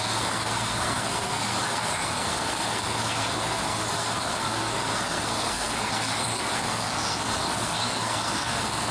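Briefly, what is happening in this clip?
Water pouring over a low concrete weir below a floodgate, a steady rushing, with faint high chirps of small birds scattered through it.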